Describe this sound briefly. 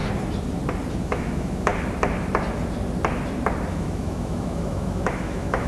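Chalk writing on a chalkboard.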